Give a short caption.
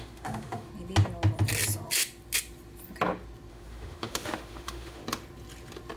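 Hand-twisted pepper grinder grinding peppercorns.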